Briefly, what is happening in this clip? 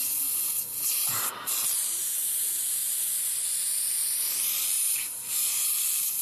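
Dental suction running with a steady, high airy hiss that dips briefly a few times.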